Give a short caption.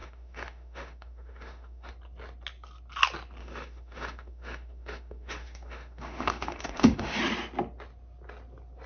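Close-up crunching and chewing of Pringles potato crisps: a bite.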